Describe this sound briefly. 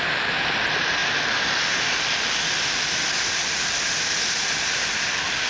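Steady hiss of escaping steam from a South African Railways steam locomotive moving slowly past, even in level with no exhaust beats.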